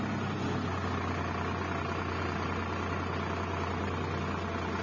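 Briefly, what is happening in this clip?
Sonalika Sikander 47 RX tractor's diesel engine running steadily under way, heard from the driver's seat. Its low note shifts a little a few times as the engine speed changes.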